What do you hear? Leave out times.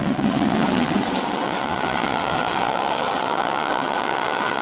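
A train running at speed.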